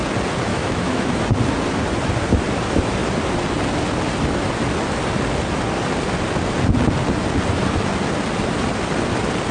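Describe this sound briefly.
A steady, even rushing noise.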